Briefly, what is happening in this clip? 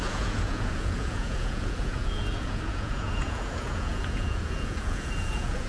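Steady road traffic: engines and tyres of cars passing and idling at a busy city intersection, a continuous noise heaviest in the lows, with a few faint short high tones scattered through it.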